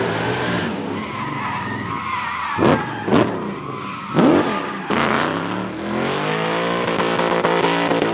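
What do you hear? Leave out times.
Lexus RC drift car spinning donuts, its engine revving hard and its rear tyres screeching as it makes thick smoke.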